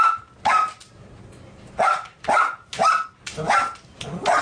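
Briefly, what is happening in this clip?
Chinese Crested dog barking in short, sharp, high-pitched barks, about thirteen in two quick runs.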